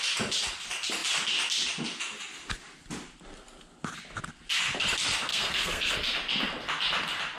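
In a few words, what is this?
spray paint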